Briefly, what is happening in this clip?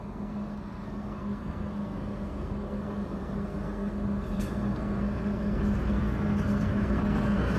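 A motor vehicle passes close by.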